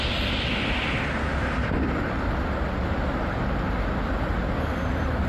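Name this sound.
river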